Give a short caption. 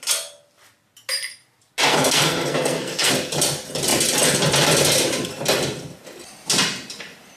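Cordless drill driving the screws that fasten a breaker panel's metal cover.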